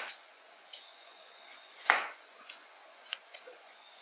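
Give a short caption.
Vegetable peeler scraping skin off a raw potato in four separate short rasping strokes, with faint clicks and taps between them.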